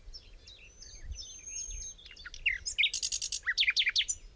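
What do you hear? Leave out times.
Birdsong.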